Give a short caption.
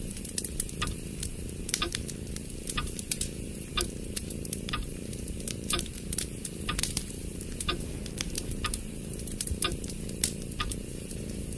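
Origami paper being handled and creased by hand close to the microphone: a steady run of irregular crackles and clicks.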